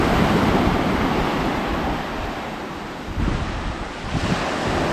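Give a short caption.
Small sea waves breaking and washing up a pebble beach.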